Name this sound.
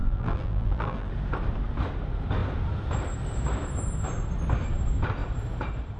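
tram wheels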